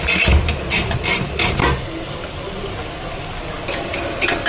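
Wire balloon whisk scraping and clicking against a glass bowl as egg yolks are beaten into a thickening salted zabaglione. The strokes come quickly, about four a second, for roughly two seconds, then turn much fainter, with a few light strokes again near the end.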